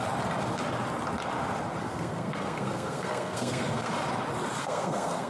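Ice hockey play on the rink: skate blades scraping and carving the ice, with a few sharp clacks of sticks and puck.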